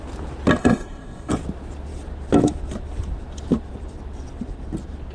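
A few sharp, irregular knocks of wood being struck: two close together about a second in, then single knocks, the loudest around two and a half seconds in.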